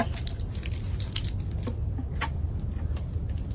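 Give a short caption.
Light metal jingling and clinking.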